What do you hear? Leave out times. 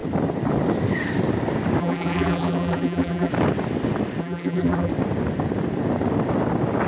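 Wind buffeting the microphone of a motorcycle on the move, over its engine and road noise: a steady, dense rumble.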